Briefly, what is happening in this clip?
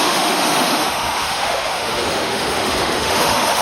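Heavy rain in a steady downpour, heard from inside a van.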